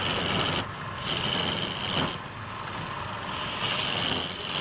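Steel turning chisel cutting into a spinning wooden cylinder on a wood lathe: a scraping, hissing cut that comes in passes, breaking off briefly twice and loudest near the end.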